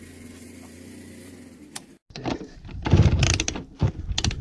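A faint low hum, then a snow-covered Simson moped's single-cylinder two-stroke engine being kick-started: it fires and sputters in short, loud, ragged bursts, about three seconds in and again near the end.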